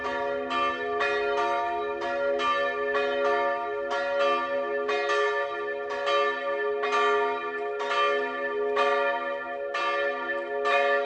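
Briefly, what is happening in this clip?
Two swinging church bells, tuned to b' and d'', ringing together in full peal to call to mass.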